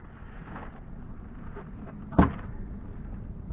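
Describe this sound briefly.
Wind rumbling on the microphone while plastic garbage bags rustle and crinkle as they are lifted and handled.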